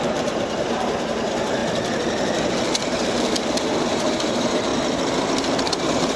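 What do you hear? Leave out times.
Simulated engine sound from the sound module of a radio-controlled, 3D-printed giant LEGO bulldozer, running steadily as the model drives.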